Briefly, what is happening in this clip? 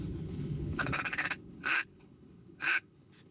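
Duck call blown close by, giving single loud quacks and two quick runs of quacks, to work a big duck that has locked up over the decoys.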